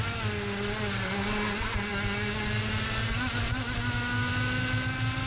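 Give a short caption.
IAME Leopard 125 cc two-stroke kart engine at racing speed.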